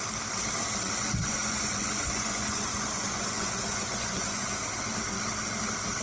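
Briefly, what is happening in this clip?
Disc-shaped fidget spinner spinning flat on a hardwood floor: a steady whirring hiss that starts sharply and slowly dies away as it loses speed, with two soft knocks along the way.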